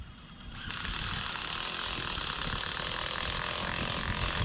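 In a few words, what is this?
power drill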